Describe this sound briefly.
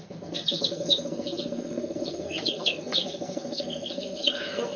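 Month-old kampung chicks peeping: many short, high chirps overlapping throughout.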